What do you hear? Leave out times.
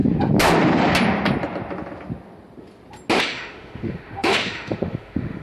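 M1 Garand .30-06 rifle shots.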